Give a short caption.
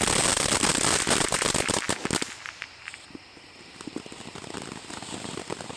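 Pyro Planet 'Prismatic' 200-gram firework fountain burning, a dense hissing, crackling spray of sparks.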